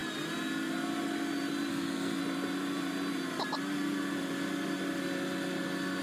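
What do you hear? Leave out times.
Heavy vehicle engines running: a steady engine hum.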